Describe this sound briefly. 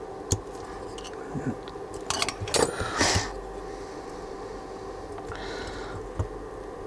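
Small clicks, taps and short scrapes of hand tools and small plastic parts being handled during bench reassembly of a smart plug, over a steady low hum.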